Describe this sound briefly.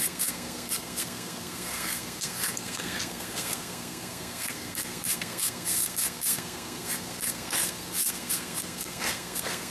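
Paintbrush strokes on a painted wooden box: short, quick, scratchy swishes in irregular runs, with a faint steady low hum underneath.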